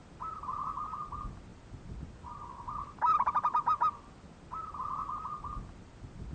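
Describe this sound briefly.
Zebra dove (perkutut) cooing.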